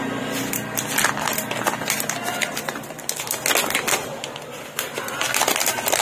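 Plastic retail packet of soft plastic fishing lures crinkling and crackling as it is handled, in irregular runs of small crackles.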